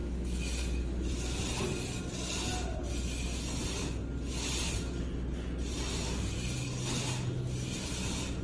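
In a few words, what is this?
mechanism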